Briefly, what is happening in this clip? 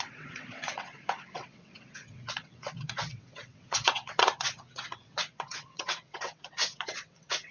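Socket ratchet clicking in short, irregular runs as bolts on a motorcycle's side panel are loosened, with a few louder metal clicks.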